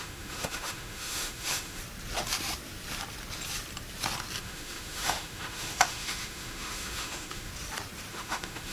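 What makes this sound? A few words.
zipper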